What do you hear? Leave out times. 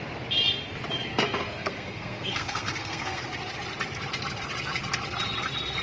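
Thick spiced buttermilk pouring in a steady stream from a large aluminium pot into a plastic drum of water, splashing into the liquid.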